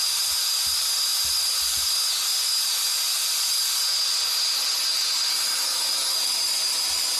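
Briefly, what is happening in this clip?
Air-acetylene torch: first a quieter hiss with a faint steady whistle and a couple of small clicks.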